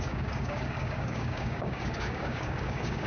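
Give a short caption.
Fishing boat's engine running steadily under wind and water noise.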